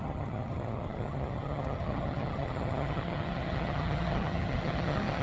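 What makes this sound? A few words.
jet airliner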